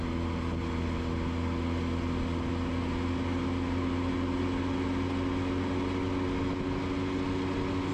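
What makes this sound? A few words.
snowblower tractor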